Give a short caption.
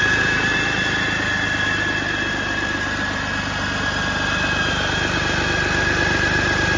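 2004 Mercedes-Benz OM460LA inline-six diesel engine running steadily on a stand, with a loud high-pitched whine over it that slowly rises in pitch.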